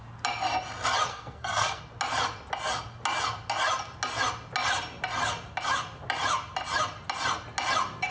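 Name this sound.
file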